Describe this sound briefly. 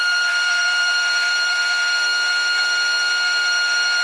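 Band saw and dust-extraction shop vacuum running with a steady high-pitched whine while the saw slices slabs from a log.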